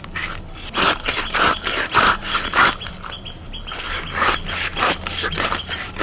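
Repeated rasping scrapes, at an uneven pace, as the thick-scaled body of a large katla fish is pushed against a boti blade to cut it into pieces. The large, stiff scales crackle as the blade goes through them.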